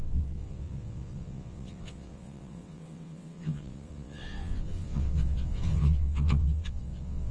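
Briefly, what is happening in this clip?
Small splashes and knocks as a redfish is held in the water beside a kayak for release, over a low rumble of wind and water on the microphone.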